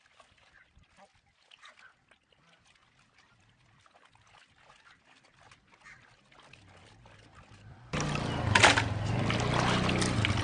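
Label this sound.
water, rooster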